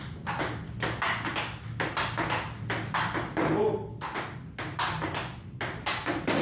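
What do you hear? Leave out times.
Table tennis ball being hit in forehand practice.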